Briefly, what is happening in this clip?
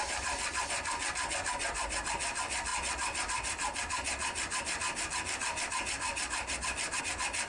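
A hand file rasping rapidly back and forth on metal inside a Weber DCOE carburettor's throttle bore, filing the staked, protruding ends of the butterfly screws flush with the throttle spindle before they are unscrewed.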